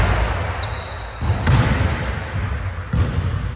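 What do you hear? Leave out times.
Basketball bouncing hard on a hardwood gym floor during dunk attempts, with repeated sharp thuds of the ball, rim and landings in a large gym.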